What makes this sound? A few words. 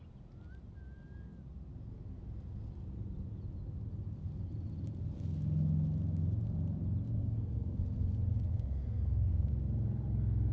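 vehicle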